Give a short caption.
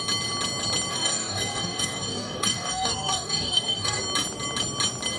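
A cable car bell rung in a fast, rhythmic bell-ringing routine, with rapid strikes over the bell's steady ringing tones throughout.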